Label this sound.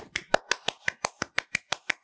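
clicks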